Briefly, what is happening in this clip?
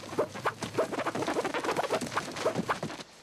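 Running footsteps crunching through dry leaves and brush, with an animal's cries from the chasing badger among them.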